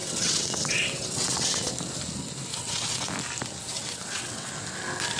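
Mud clams grilling in their open shells over glowing charcoal: the juices and basting sauce sizzle in irregular hissing spells, with a few faint pops from the fire.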